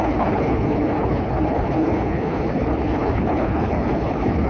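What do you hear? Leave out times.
Running noise heard inside the car of a Yokohama Municipal Subway 3000R train (Mitsubishi IGBT-VVVF drive) at speed.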